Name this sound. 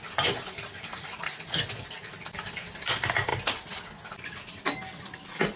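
tap and dishes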